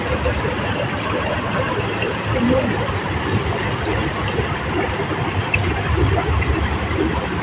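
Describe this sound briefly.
Rows of small fountain jets splashing steadily into a shallow pool, a continuous watery hiss with a low rumble beneath it and faint voices.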